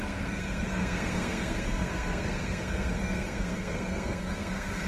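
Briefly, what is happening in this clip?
Motorcycle engine pulling away from a stop and running at road speed, with a steady low engine note and wind noise on the microphone.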